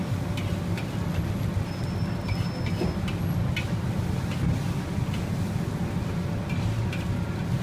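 Fried rice sizzling in a wok while a metal spatula scrapes and knocks against the wok, with sharp clanks at irregular intervals.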